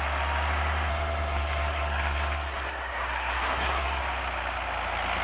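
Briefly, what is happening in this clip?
A John Deere 8200 tractor's six-cylinder diesel engine is running while the tractor works with a plough. The engine note shifts several times and grows louder as the tractor comes closer.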